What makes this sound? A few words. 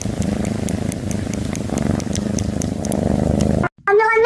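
cat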